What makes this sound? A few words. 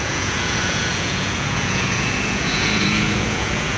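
traffic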